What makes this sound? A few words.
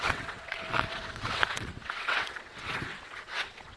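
footsteps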